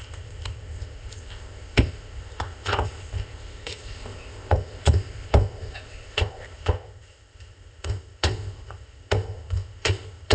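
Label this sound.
cleaver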